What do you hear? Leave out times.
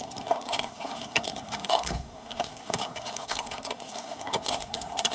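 Irregular light clicks and knocks of plastic and metal parts being handled as the Amstrad CPC464's keyboard assembly, with its metal backplate, is fitted into the plastic top case. A faint steady hum runs underneath.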